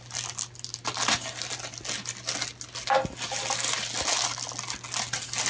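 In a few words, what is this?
plastic bag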